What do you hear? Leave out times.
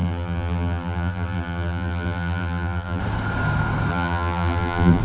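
New Holland combine harvester running steadily as it harvests, with a strong low hum.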